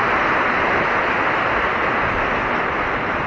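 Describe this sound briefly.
Surf washing onto a rocky shore: a steady hiss of small waves that slowly dies away.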